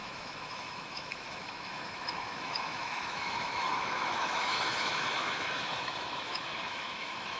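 Bicycle riding along an asphalt road: steady tyre and wind noise, growing a little louder about two and a half seconds in, with faint scattered ticks.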